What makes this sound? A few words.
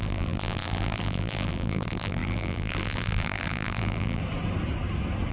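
machine hum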